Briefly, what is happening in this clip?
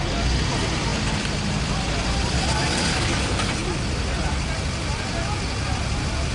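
An engine idling amid street traffic.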